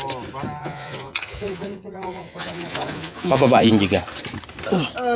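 Low, indistinct voices murmuring and talking, with a louder exclamation about three and a half seconds in.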